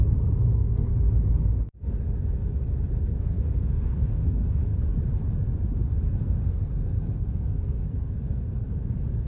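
Wind buffeting the microphone: a loud, steady low rumble that breaks off abruptly for an instant about two seconds in, then carries on.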